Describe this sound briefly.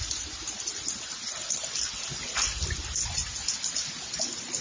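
Spring water running from a fountain's metal spout in a thin stream and splashing into the stone trough below, with a steady trickle and small splashes.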